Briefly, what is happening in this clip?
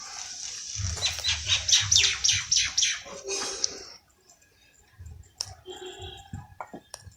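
A bird calling.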